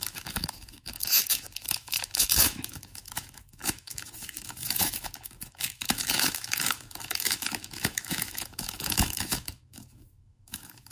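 Foil Pokémon booster pack wrapper being torn open at its crimped seal and crinkled in the hands, in irregular rustling bursts that stop about nine seconds in.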